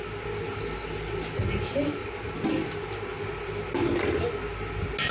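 A few separate knocks and clinks as a stainless-steel mixer-grinder jar is handled and set onto its plastic motor base. The motor is not running.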